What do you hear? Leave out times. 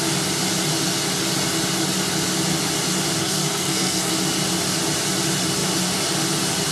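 Shop vac running steadily, a loud even rush of air with a steady hum, pulling suction through a hose to a syringe-tip vacuum seeder.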